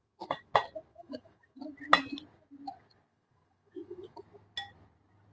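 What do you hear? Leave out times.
Chopsticks clinking against a glass rice bowl in a series of sharp clicks.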